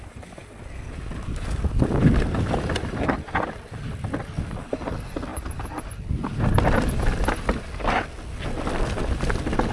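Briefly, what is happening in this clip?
Mountain bike descending a dry, rocky dirt trail: the tyres rumble over dirt and rock, with repeated rattles and knocks from the bike over the bumps. The noise swells and eases several times as the rider hits rougher sections.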